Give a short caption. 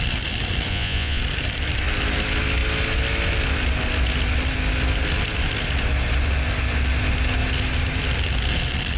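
Honda Africa Twin 1100's parallel-twin engine pulling on the road, its note rising through the revs and dropping at gear changes, under heavy wind rush over the microphone.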